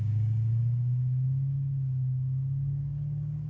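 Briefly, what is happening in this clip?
2004 Lexus LS430's 4.3-litre V8 accelerating through a new X-pipe and aftermarket mufflers, heard from inside the cabin.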